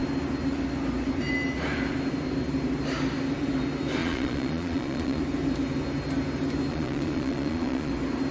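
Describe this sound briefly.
Heavy CNC lathe, a Hankook PROTEC-9NC, running while turning a steel shaft: a steady machine hum with scattered sharp ticks.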